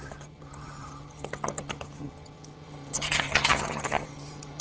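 Paper packing material rustling and crinkling as it is handled and pulled from a cardboard box, loudest about three seconds in, after a few light taps. A steady electrical hum runs underneath.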